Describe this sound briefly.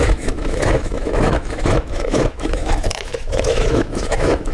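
Close-miked ice eating: a block of cola-dipped ice is bitten and chewed, making a dense, unbroken run of crisp crunches and cracks between the teeth.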